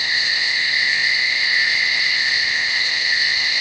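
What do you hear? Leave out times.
Steady night chorus of many calling frogs and insects, a dense, even, high-pitched sound with no pauses.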